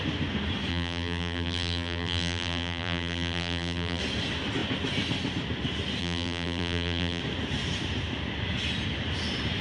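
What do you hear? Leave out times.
A CSX freight train's covered hopper cars rolling past, a loud, steady rumble and clatter of steel wheels on the rails. A steady high-pitched ring runs over it, with scattered clicks over the rail joints.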